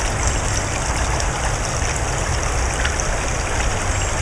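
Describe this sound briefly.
Shallow creek trickling over gravel, a steady soft water sound with a low rumble underneath.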